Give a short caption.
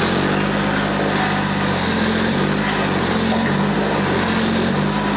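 Heavy equipment's diesel engine running steadily.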